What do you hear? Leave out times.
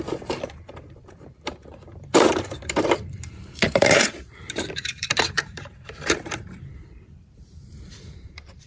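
Die-cast toy cars and a plastic toy car-carrier truck case being handled, a run of small clicks, taps and rattles of metal and hard plastic.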